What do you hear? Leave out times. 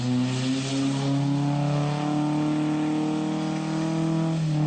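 Flatbed compact pickup truck doing donuts, its engine held at high revs with the rear tires spinning on wet pavement.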